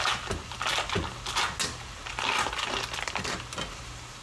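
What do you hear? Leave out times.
Foil wrapper of a cream cheese block being peeled open and crumpled.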